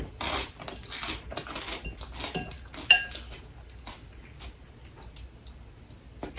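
Wooden fork scraping and tapping against a ceramic bowl in scattered short clicks, with one sharper, briefly ringing clink about two and a half seconds in, and quiet chewing between.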